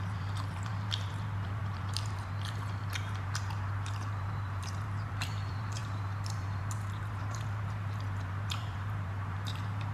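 Close-up mouth sounds of a person chewing rice and fish curry: scattered sharp wet clicks and lip smacks, over a steady low hum.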